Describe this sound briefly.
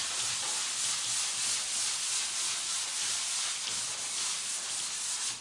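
A chalkboard being wiped with a duster.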